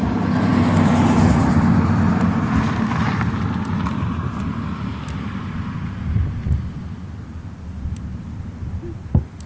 Près de l'enclos des chevaux qui sont bien silencieux, le rythme des impulsions électriques.